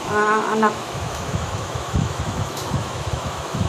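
A voice briefly calls out 'anak', then a steady buzzing background noise with gusty low rumbling on the microphone.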